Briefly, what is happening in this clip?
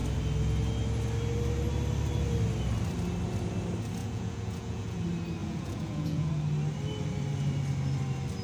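Karosa B 961E articulated city bus heard from inside the passenger cabin while under way.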